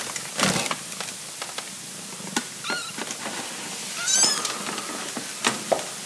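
A newborn kitten mewing in thin, high-pitched cries: three short mews, one at the start rising in pitch, one about two and a half seconds in, and one about four seconds in. A soft thump comes just under half a second in and a sharp click near the end.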